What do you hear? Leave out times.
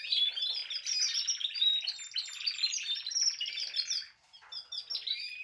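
Domestic canaries singing.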